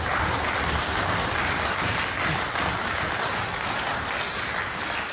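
Audience applause in a hall, a dense steady clapping that dies down near the end.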